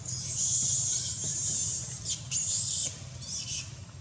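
Juvenile long-tailed macaques screaming as they scuffle. High-pitched squeals run almost without a break over the first three seconds, then come in a few shorter bursts.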